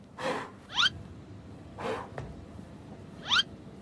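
A man's exaggerated mock gasps: two short sharp breaths, each followed by a quick squeak that slides steeply upward in pitch.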